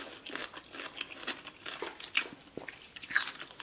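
Close-miked chewing of a mouthful of spicy Samyang Buldak ramen noodles: soft, irregular mouth clicks, the loudest about three seconds in.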